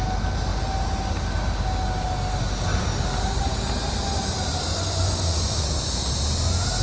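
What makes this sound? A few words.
garbage truck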